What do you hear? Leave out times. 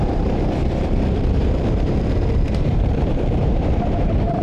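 Go-kart engine running hard on the track, loud throughout, its pitch rising on the straights and dropping back into the corners several times.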